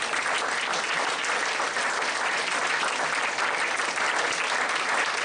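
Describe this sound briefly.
Audience applause: many hands clapping together in a dense, steady patter.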